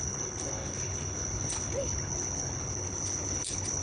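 Steady high-pitched chirring of insects in the background, with a few faint sharp clicks and one louder click about three and a half seconds in.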